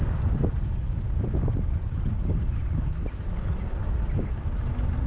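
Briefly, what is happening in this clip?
Wind rumbling on the action camera's microphone as the bicycle rides along, over the steady noise of car traffic on the multi-lane road alongside.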